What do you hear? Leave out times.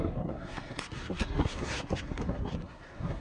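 Wind buffeting an outdoor camera microphone in gusts, with indistinct voices under it.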